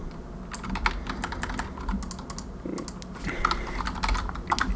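Typing on a computer keyboard: faint, quick runs of keystroke clicks that start about a second in.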